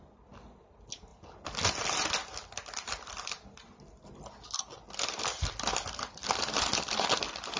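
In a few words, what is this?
chip bag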